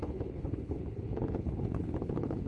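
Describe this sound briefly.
Falcon 9 first stage with its nine Merlin engines firing in ascent, just past Max-Q.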